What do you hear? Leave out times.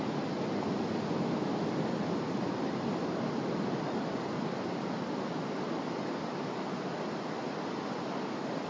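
Ocean surf washing onto a sandy beach: a steady rush that swells and eases gently.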